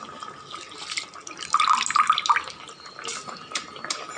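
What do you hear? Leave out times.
Soaked basmati rice dropped by hand into boiling water in a pressure cooker.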